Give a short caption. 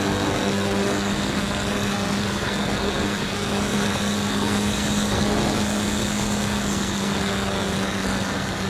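Super Cub S electric RC plane's motor and propeller running steadily under power through the takeoff roll and climb, heard from a camera mounted on the plane: a loud, steady buzzing tone over rushing air.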